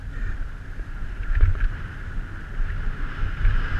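Downhill mountain bike ridden fast over a rough dirt trail, heard from a helmet camera: uneven low rumbling and wind buffeting on the microphone, with a steady higher hiss over it and a hard jolt about one and a half seconds in.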